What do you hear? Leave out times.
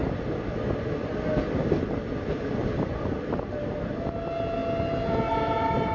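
Electric locomotive horns sounding in long, repeated blasts over the steady running noise and wheel clatter of two express trains passing side by side on parallel tracks.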